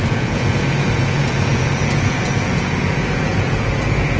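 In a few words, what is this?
tractor engine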